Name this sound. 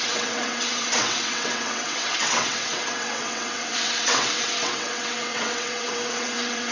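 CNC router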